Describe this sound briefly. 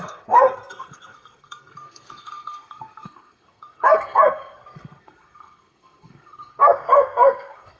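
Hunting hound barking in quick runs of three to five barks.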